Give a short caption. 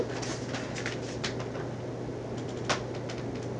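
Soft handling noises: rustles and several light clicks as a t-shirt is laid down and a plastic DVD case is picked up and handled.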